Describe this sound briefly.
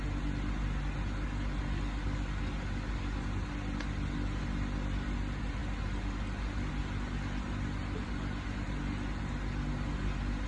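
Steady motor hum of an electric fan running close by, with a constant low drone.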